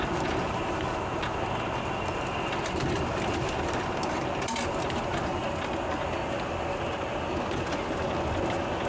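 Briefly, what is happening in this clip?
Steady road and engine noise inside a moving sleeper bus's cabin.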